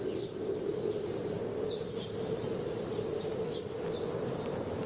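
Steady droning hum with scattered small bird chirps over it, a woodland ambience laid under the scene.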